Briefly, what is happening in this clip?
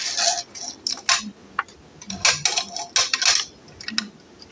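Small plastic toy-engine parts clicking and clattering as the orange plastic chassis with its wheels and axles is handled and worked apart.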